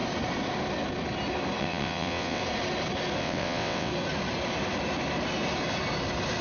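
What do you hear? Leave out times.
Freight train tank cars and covered hoppers rolling past close by: a loud, steady rumble and clatter of steel wheels on rail, with faint thin wheel-squeal tones above it.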